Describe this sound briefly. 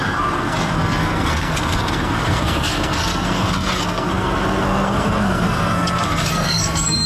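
Automated side-loader garbage truck's diesel engine running as it drives up, its pitch rising.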